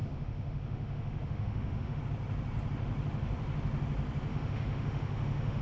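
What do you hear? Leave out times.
Steady traffic on a wide city arterial road: cars and trucks running past in a continuous low rumble, with a few short clicks or knocks.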